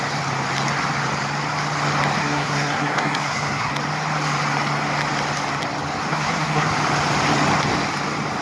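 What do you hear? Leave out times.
Jet ski engine running steadily at speed, with the rush of water spray and wind as it crosses open water.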